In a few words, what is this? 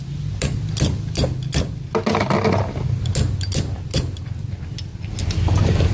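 gear assembly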